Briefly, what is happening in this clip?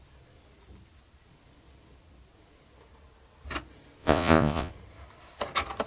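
Hands handling a hard plastic tool case and its accessories: the plastic parts and steel oscillating-tool blades rattle, scrape and clink in four short bursts with quiet stretches between.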